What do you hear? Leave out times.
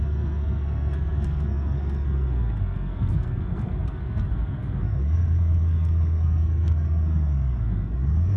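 Cabin sound of a 2003.5 Mazdaspeed Protege's turbocharged 2.0-litre four-cylinder engine and road noise while driving, a steady low drone.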